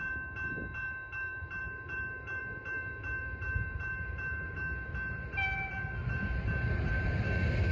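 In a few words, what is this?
level crossing bell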